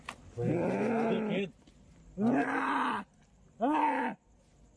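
A human voice letting out four loud, drawn-out howling groans in a row, each a second or less and rising then falling in pitch.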